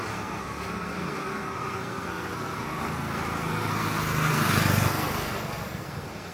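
Vehicle engine running steadily on the road. A passing vehicle's noise swells to a peak about four and a half seconds in, then fades away.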